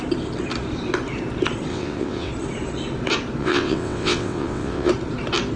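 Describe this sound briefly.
Close-up chewing of crispy breaded hot and spicy chicken wings: faint, irregular soft crunches and mouth clicks, a dozen or more scattered through the stretch.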